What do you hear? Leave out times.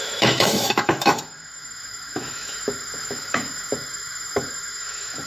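Wooden spoon stirring cream in a saucepan, knocking and scraping lightly against the pan at irregular intervals.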